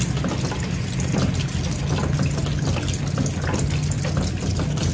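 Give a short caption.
Steady rain falling, with many small drops ticking and a continuous low hum underneath.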